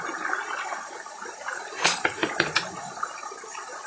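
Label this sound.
creek water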